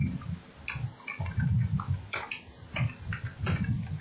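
Computer keyboard being typed on: a run of faint, irregular key clicks.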